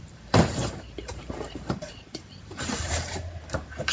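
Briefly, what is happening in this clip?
Cardboard Funko Pop boxes being handled and set down on a wooden table.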